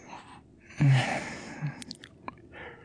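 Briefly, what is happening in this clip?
A man's sleepy waking sounds, close to the microphone.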